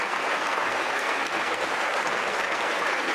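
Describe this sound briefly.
Large audience applauding steadily, with a few short calls heard above the clapping.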